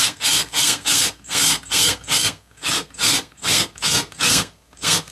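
Cordless drill boring an angled hole into a small wooden block, the bit cutting the wood in a rhythmic series of rough surges, about three a second.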